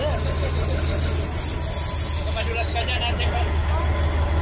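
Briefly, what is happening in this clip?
Small motorboat's engine running with a steady low drone, with voices in the background.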